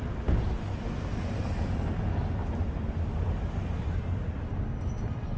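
Outdoor city street ambience: a steady low rumble of traffic and wind, with one sharp knock about half a second in and a faint high squeak near the end.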